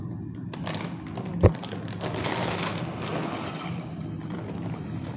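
A plastic bag of dry macaroni rustling as the pasta is poured into a pot of hot water, with one sharp knock nearly one and a half seconds in.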